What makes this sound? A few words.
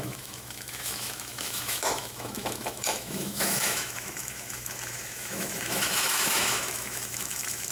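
spoon stirring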